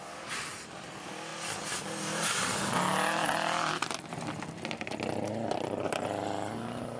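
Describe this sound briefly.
Subaru Impreza rally car driven flat out on a gravel stage.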